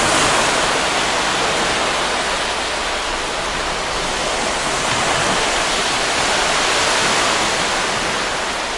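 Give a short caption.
Sea waves surging and washing in.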